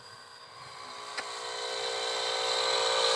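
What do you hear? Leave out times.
Engine-driven power sprayer running with a steady hum while crop spray is pumped through a long hose.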